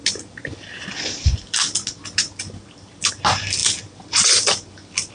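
Snow crab legs being cracked and picked apart by hand and the meat chewed close to the microphone: short, scattered crunches and crackles, louder in the second half.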